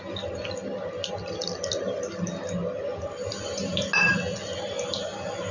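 Hand mixing flour, salt and water into dough in a stainless steel bowl: faint soft rubbing and wet squishing with small clicks, and one sharp ringing clink of the steel bowl about three and a half seconds in.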